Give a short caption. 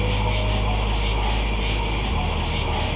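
Low, steady ambient drone of a suspense film score.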